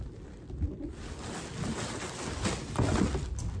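Plastic mailer bags rustling and sliding out of a cardboard box as it is tipped over and emptied, with one sharp thump about three seconds in.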